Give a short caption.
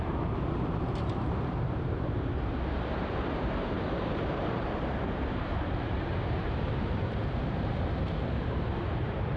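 Steady, loud rush of river water pouring over a lock-and-dam.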